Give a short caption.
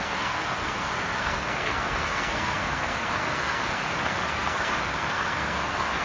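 Steady rain falling on a wet paved courtyard and garden plants, an even, unbroken hiss of drops.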